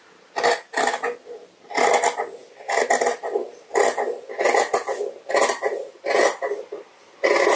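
Metal dressmaking shears cutting through two pinned layers of fabric: a steady series of snips, roughly one every half to one second.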